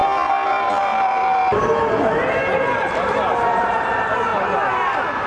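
Many voices shouting and calling out over one another in an indoor ice rink, as from spectators or players during a youth hockey game.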